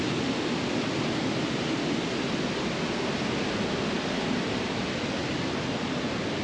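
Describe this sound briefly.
Waterfall cascading over rock ledges, a steady rushing of water with no change in level.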